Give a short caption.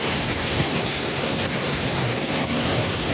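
Heavy rain pouring steadily, splashing onto a flooded concrete walkway and surrounding plants.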